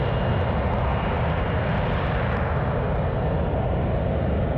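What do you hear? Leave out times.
Lockheed Martin F-35B stealth fighter's Pratt & Whitney F135 jet engine running loud and steady as the jet flies slowly with its gear down.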